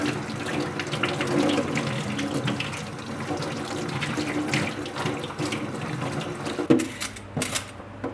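Kitchen tap running in a steady stream while hands rub and rinse a vegetable under it. About three-quarters of the way through the water stops with a sharp click, and a few separate clicks and taps follow.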